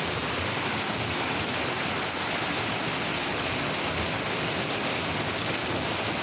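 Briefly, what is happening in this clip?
Heavy rain pouring down onto a flooded street.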